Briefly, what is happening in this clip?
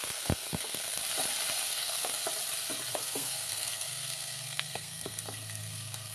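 Pounded onion, garlic, ginger, chilli and lemongrass paste hitting hot oil in a metal pot: a sudden loud sizzle that slowly dies down as it fries until fragrant, with the scrape and knock of a wooden spatula stirring it.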